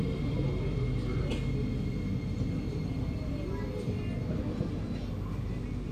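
Kawasaki Nippon Sharyo C751B metro train slowing as it pulls into a station. The traction motors' falling whine fades out in the first half-second, leaving a steady low rumble from the car, with faint falling tones again in the middle.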